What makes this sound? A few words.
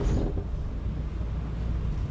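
subway train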